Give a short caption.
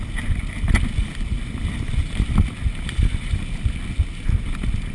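Mountain bike riding fast down a dirt singletrack: wind rumbling on a GoPro's microphone over the bike's trail rattle, with scattered clicks and knocks from the bike over the ground.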